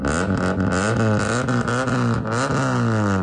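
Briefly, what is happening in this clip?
Rally car engine revving hard and shifting up through the gears, its pitch climbing and dropping again and again.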